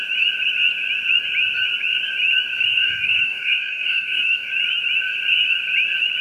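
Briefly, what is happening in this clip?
Dense chorus of coqui frogs: many overlapping two-note "ko-kee" calls merge into a steady, high, continuous chirring.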